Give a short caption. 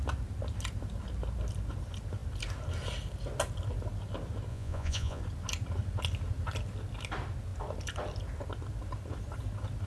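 Close-miked wet chewing and mouth sounds of a person eating rice and smoked tuna curry by hand, with many small sharp smacks and clicks all through, over a steady low hum.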